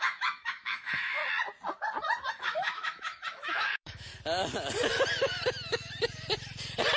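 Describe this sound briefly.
A person laughing in quick bursts.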